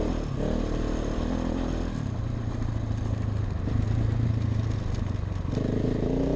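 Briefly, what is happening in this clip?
KTM 690 Enduro's single-cylinder engine under way on a gravel track, its pitch rising and falling several times as the throttle is opened and closed, with wind rushing over the microphone.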